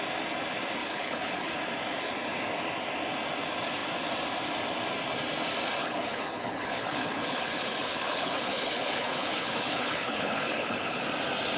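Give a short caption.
Homemade waste-motor-oil gasifier burner alight, its flames jetting from a row of outlet holes with air blown through, making a steady loud rush: the oil vapour has reached ignition and is burning as flammable gas.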